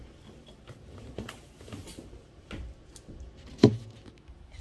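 Objects being handled: scattered light clicks and rustles, with one louder knock about four seconds in.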